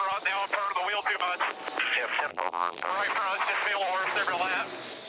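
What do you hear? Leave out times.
A man talking over a team radio, with stock car engines running underneath.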